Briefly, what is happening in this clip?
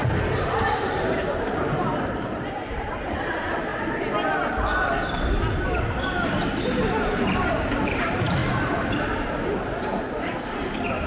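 Indoor handball game in a sports hall: the ball bouncing on the wooden floor among players' shoes, with players and spectators calling out.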